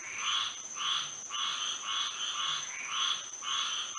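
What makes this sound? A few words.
frog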